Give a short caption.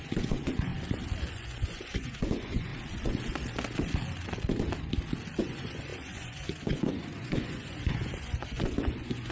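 A fireworks display.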